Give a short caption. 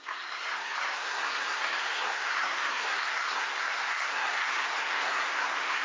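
An audience applauding.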